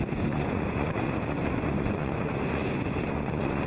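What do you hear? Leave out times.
Strong wind buffeting the microphone, with the rush and splash of choppy water around a boat; steady and loud throughout.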